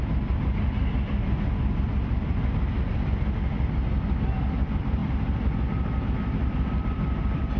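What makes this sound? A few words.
engine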